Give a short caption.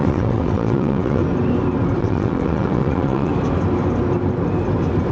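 Steady, loud road and engine noise inside a moving car's cabin.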